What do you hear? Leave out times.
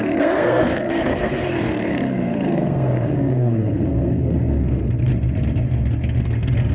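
Ford Mustang GT's Coyote 5.0 V8 running through long-tube headers, an X- and H-pipe and no mufflers or resonators, revving and accelerating with its pitch rising and falling with the revs.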